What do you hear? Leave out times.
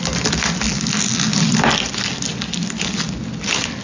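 Bamboo sushi rolling mat (makisu) being rolled and pressed around a thick sushi roll: irregular rustling, crinkling and light clicking of the slats.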